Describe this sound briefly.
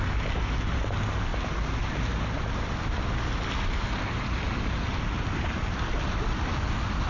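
Wind buffeting the microphone outdoors, a gusty low rumble over a steady background hiss of open-air ambience.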